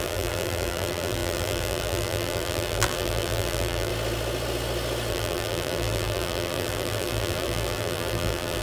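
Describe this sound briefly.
Radio-controlled model excavator and dump truck running with a steady diesel-like engine idle drone.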